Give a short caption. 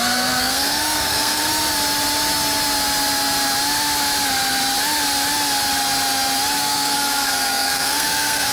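Brushless motors and propellers of a GEPRC Cinelog35 FPV cinewhoop drone whining in flight, heard through the onboard camera.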